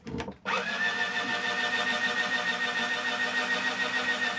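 Power drill spinning up about half a second in, then running at a steady speed. It turns a small bit on a long drill-bit extension, drilling up through a hole in the seat into the underside of a green ash Windsor chair arm.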